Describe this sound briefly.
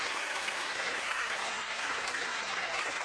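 Audience applauding steadily, a dense even clapping with no let-up.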